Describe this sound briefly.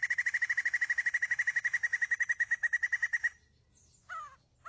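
White-crested laughingthrush calling loudly. Short chirps come between several long calls.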